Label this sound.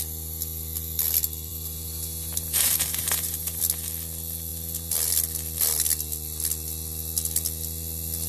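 steam engine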